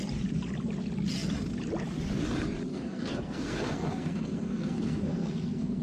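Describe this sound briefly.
A steady low rumbling noise with scattered light clicks and knocks throughout.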